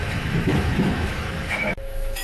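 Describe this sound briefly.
Toden Arakawa Line streetcar under way on its rails.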